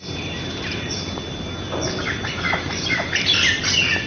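Small birds chirping and calling, faintly, in short repeated notes and quick falling calls that come thickest about three to four seconds in.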